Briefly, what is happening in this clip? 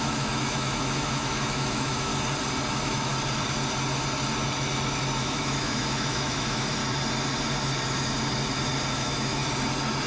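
Steady in-flight aircraft noise heard on board a chase plane: a constant engine drone with steady whining tones over rushing air, unchanging throughout.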